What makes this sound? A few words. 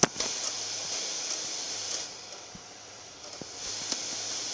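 console fan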